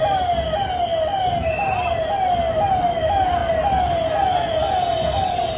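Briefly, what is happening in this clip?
Ambulance siren sounding a fast, repeating wail.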